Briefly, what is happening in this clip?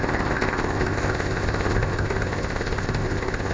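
Dump truck's diesel engine idling steadily, driving the hydraulic hoist during a test of the newly fitted tipper body.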